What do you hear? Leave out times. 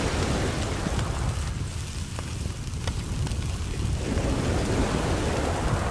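Lobster tails grilling on a wire rack over charcoal: a steady sizzle, with sharp crackles and pops from the coals.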